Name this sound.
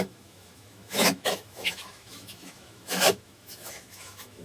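slime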